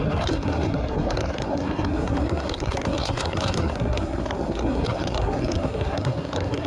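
A bicycle rolling along a paved road, with a steady low rush of wind and tyre noise and scattered sharp clicks and rattles from the bike, a small cluster of them about three seconds in.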